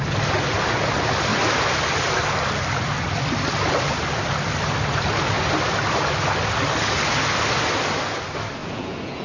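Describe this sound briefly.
Wind and lapping water on the lake.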